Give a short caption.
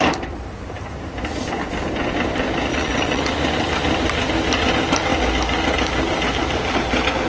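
Three-frame hand-cranked honey extractor being turned to spin honey out of uncapped combs. Its gears whirr in two spells, with a few sharp knocks and clanks in between.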